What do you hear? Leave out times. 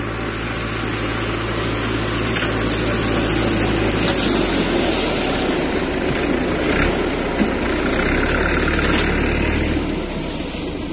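Türk Fiat 70-56 tractor's four-cylinder diesel engine running steadily under load while its rear-mounted mower cuts grass. It grows louder as the tractor comes closer and drives past.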